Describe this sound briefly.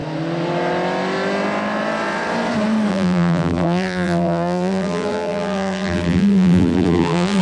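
Competition cars passing one after another on a mountain hillclimb, rally cars and an open single-seat buggy, their engines revving high and falling back again and again through quick gear changes.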